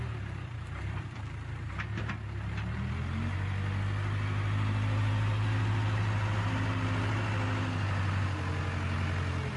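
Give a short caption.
Case 580K backhoe's Cummins-built diesel engine running steadily while the loader bucket pushes into a brush pile, its pitch dipping and rising again several times as the load and throttle change.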